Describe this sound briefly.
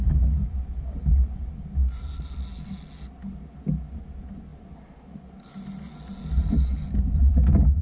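Low, uneven rumble of wind and water around a small inflatable boat, buffeting the camera's microphone, with scattered knocks and splashes as a fish is played alongside the hull.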